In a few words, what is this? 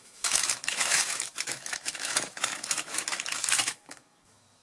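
pencil case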